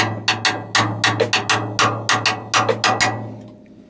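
Drum kit played with sticks: a run of sharp, even strokes about six a second in a 6/8 groove, the Bembe feel, over a low steady drum ring, stopping a little before the end.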